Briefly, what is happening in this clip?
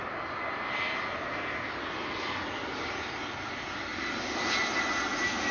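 Airbus A319's CFM56 turbofan engines on landing approach, growing steadily louder as the jet comes in low.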